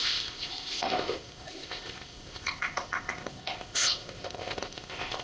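A mouse scrabbling inside a canvas high-top sneaker: a sharp click about half a second in, then a quick run of light scratching clicks around the middle, followed by a short rustle.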